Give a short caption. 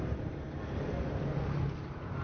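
Motorbike and road traffic running past as a steady low rumble, with sempolan skewers sizzling as they are dipped into a wok of hot frying oil.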